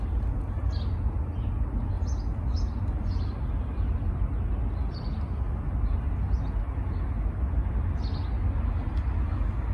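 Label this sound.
bird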